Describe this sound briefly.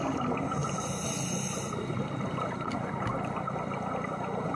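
Scuba diver breathing through a regulator underwater.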